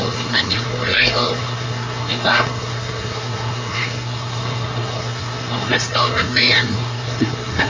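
A steady low hum throughout, with quiet speech-like voices at times, notably around one, two and six seconds in.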